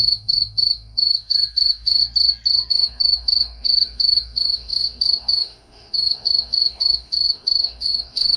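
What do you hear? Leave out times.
A cricket chirping: a quick, even run of short, high-pitched chirps at one steady pitch, pausing briefly a few times.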